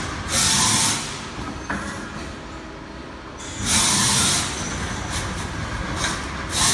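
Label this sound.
compressed air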